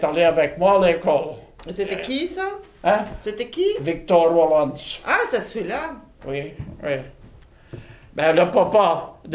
Court-St.-Étienne, Belgique - Old man memories
An old man testimony : Jozef Donckers. He worked on a local paper mill.